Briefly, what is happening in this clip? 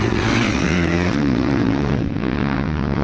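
Motocross bike engine heard from on the bike, revving hard under racing load, its pitch climbing and dropping back several times as the rider accelerates, shifts and brakes for corners.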